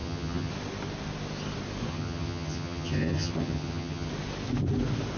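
Steady hiss of the recording's background noise, with a few short bits of a man's voice about halfway through and again near the end.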